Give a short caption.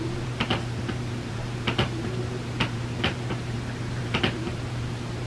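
A faint scattering of light, irregularly spaced clicks and taps from a person moving through squats, over a steady low electrical hum.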